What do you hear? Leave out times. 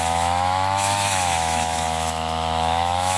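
Ryu backpack brush cutter's small engine running hard.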